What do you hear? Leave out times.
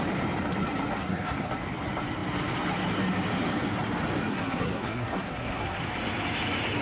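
Passenger coaches rolling past close by, their wheels rumbling and clattering steadily on the rails.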